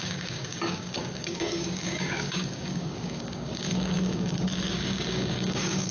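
A thin pitha sizzling faintly on a hot iron tawa, with a few light scrapes and taps of a metal spatula as it is folded over its coconut filling. The sound drops away just before the end.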